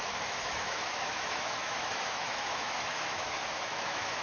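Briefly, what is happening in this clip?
Leisuwash S90 touchless car wash machine's high-pressure rinse: water jets hissing steadily onto a car's body.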